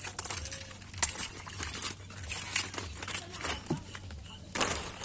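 Water hyacinth being pulled up and broken apart by hand: irregular crackling snaps of the fleshy stems and leaves, with pattering water. One sharp snap comes about a second in, and a louder rustling burst comes near the end.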